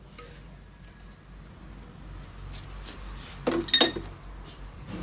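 Two quick clinks with a short bright ring, about four seconds in: a hard object knocking against the earthenware cooking pot.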